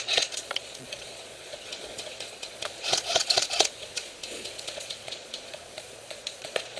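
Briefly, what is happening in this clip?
Airsoft electric rifle firing on full auto in two bursts of rapid clicking.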